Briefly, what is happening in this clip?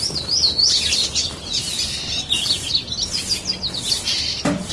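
Caged collarín (seedeater) singing: repeated quick runs of high chirping notes with short pauses between them, and scattered sharp clicks.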